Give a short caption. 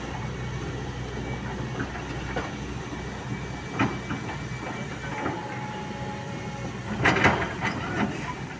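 Volvo crawler excavator's diesel engine running steadily while its steel tracks clank and rocks knock as the machine moves and turns over stony ground.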